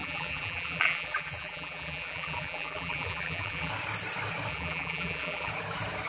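Buttered bread sandwiches sizzling on a hot nonstick tawa, toasting on their second side: a steady hiss. A single sharp click comes about half a second in.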